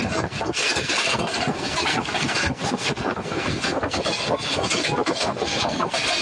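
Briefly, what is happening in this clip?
Passenger train running, heard from an open coach doorway: a steady loud rush of wind and rolling noise from the wheels on the track, with irregular knocks throughout.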